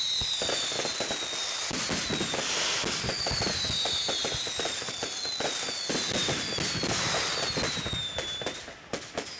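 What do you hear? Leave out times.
Fireworks display: a dense run of aerial shell bursts and crackling, with many short falling whistles over it.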